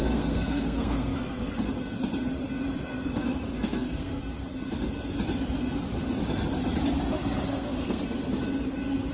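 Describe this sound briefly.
Union Pacific auto train's autorack freight cars rolling past, steel wheels running steadily on the rails.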